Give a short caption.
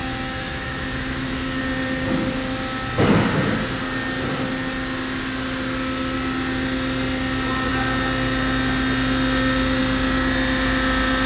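Miyano LM-11 CNC lathe running: a steady machine hum made of several fixed tones.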